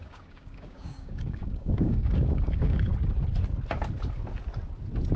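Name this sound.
boat knocks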